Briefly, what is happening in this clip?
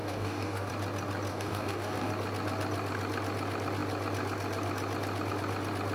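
Domestic electric sewing machine stitching at a steady speed, its needle chattering fast over the motor hum.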